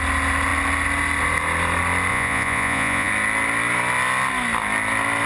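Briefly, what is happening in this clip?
BMW R1200S's boxer-twin engine running hard on track under heavy wind rush.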